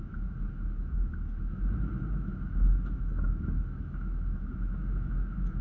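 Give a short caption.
Toyota Land Cruiser FZJ80's 4.5-litre straight-six running at low speed over a rough dirt trail, giving a low, uneven rumble of engine and tyres, with a steady higher hum over it.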